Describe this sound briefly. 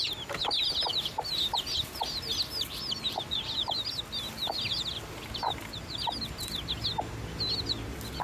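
Newly hatched chicks peeping nonstop in a rapid stream of short, high cheeps.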